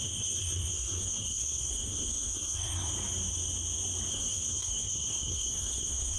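Steady, high-pitched insect chorus, an unbroken shrill trill holding several pitches at once, over a faint low rumble, with one faint click about four and a half seconds in.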